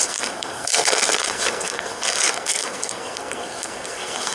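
A clear plastic zip-top bag crinkling and rustling as it is picked up and handled, loudest about a second in, with a few shorter rustles after.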